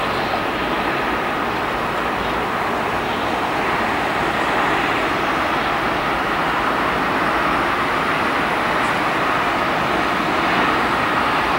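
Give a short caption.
The Dash 8-400's two turboprop engines and six-bladed propellers give a steady drone with a faint steady whine running through it through the landing and rollout.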